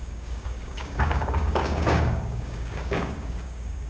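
A few short scuffs and knocks from a person moving about and handling things: four in about two seconds, starting about a second in, over a low steady hum.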